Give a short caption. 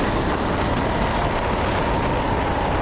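Sodi SR5 rental go-kart engine running under load from the driver's seat, a steady, loud drone mixed with track and rumble noise. Its pitch rises and falls gently with speed through the corners.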